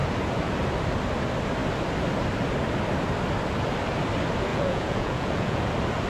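Loud, steady rush of a waterfall, with no change through the stretch.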